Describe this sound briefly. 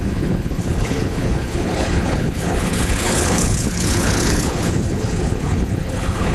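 Freight train cars rolling past at close range: a steady rumble of steel wheels on the rails, with faint clicks now and then.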